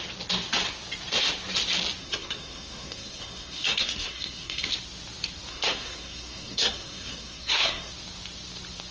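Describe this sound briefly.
Irregular footsteps and knocks on wooden boards.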